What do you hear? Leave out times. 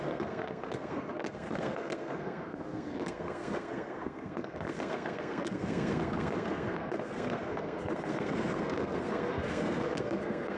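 Many fireworks going off across a town at once.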